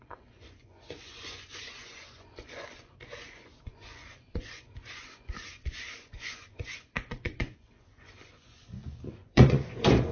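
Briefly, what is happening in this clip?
A hand and a plastic scraper rubbing and scraping through dry flour in a plastic mixing bowl, a soft rustle with scattered small clicks.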